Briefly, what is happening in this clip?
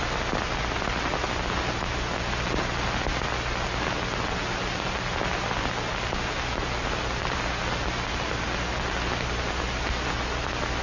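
Surface noise of an old film print's soundtrack running on blank leader: a steady hiss and low hum with scattered irregular clicks and pops from dust and scratches on the film.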